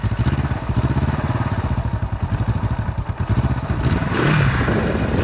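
1973 Honda CB450's parallel-twin engine idling steadily, warm from a recent ride so it runs without the choke. It is briefly a little louder about four and a half seconds in.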